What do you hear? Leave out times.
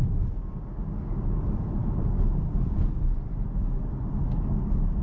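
Steady, rough tyre and road rumble inside the cabin of a Citroen C5 Aircross as it rolls slowly over a cobbled road, with small knocks and rattles from the suspension and cabin.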